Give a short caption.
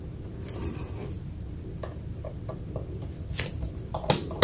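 Small screwdriver working the captive bottom-cover screws of a Lenovo ThinkPad E15: faint, scattered clicks and ticks of metal on metal.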